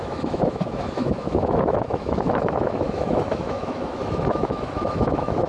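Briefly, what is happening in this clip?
Narrow-gauge steam train running, heard from a carriage window: steady rattle and clatter of the carriage wheels on the rails.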